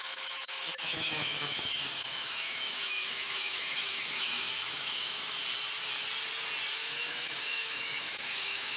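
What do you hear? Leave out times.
Angle grinder cutting a slot into a 1/2-inch steel threaded rod held in a vise, a steady motor whine that sags as the disc bites.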